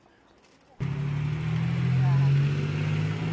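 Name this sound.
tuk-tuk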